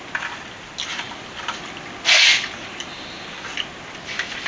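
Close-miked eating: small soft mouth clicks and the light scrape and tap of a plastic fork in a foil tray, with one short, loud, breathy mouth sound about two seconds in.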